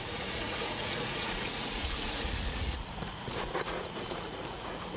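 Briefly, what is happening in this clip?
Restaurant kitchen work: water running, with scattered knocks and clatter of utensils against pots.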